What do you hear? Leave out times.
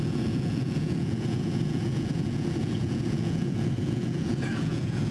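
Steady, loud cabin drone of a Boeing 777-300ER in flight, heard from a window seat: the GE90 engines and the airflow over the fuselage blend into an even, low rushing noise.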